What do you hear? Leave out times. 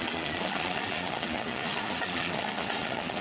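Pakistan Railways Rehman Baba Express passenger train passing close by.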